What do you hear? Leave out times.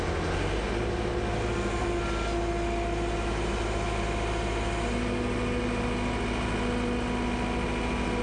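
Sawmill machinery running steadily, with no cutting.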